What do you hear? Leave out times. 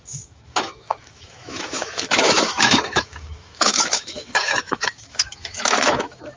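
A string of sharp knocks and clatters from camp gear being handled: split firewood logs set down.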